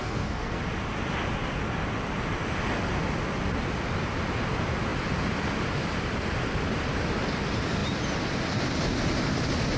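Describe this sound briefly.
Ocean surf breaking on a beach.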